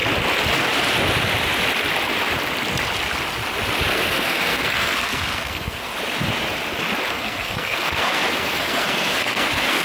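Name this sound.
waves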